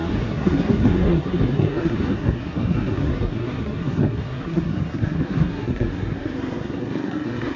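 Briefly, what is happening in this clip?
Arctic Cat 500 ATV's single-cylinder four-stroke engine running steadily, its pitch rising and falling a little.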